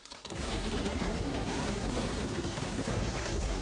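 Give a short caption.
Thunder.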